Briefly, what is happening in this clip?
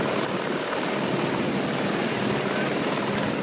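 Helicopter hovering low with a water bucket slung beneath it, its rotor and turbine engine running as a loud, steady din.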